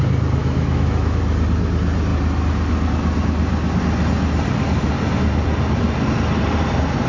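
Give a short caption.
BNSF freight train rolling past with its wheels squealing over the steady rumble of the cars on the rail.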